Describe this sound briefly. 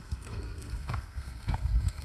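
Hoofbeats of a ridden horse on soft arena dirt, faint ticks at a jog and walk.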